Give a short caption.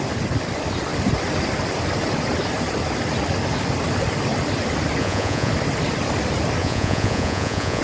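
Water cascading and splashing down an ornamental rock waterfall, a steady rushing with no pauses.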